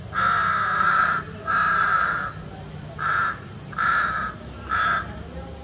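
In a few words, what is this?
crow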